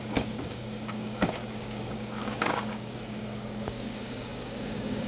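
A few sharp clicks from a clear plastic egg carton being handled and opened, over a steady mechanical hum with hiss.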